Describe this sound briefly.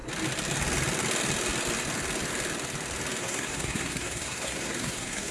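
Industrial sewing machine running steadily as it stitches a leather steering wheel cover.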